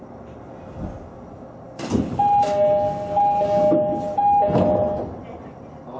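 JR 209-series electric train's door chime, a two-note high-then-low chime repeated three times, while the sliding passenger doors work with an air hiss and a thud.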